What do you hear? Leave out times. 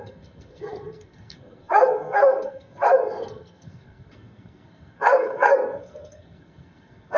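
A dog barking in short runs of two or three barks.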